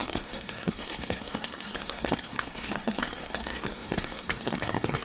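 Rain falling, with drops tapping irregularly and close by over a steady light hiss.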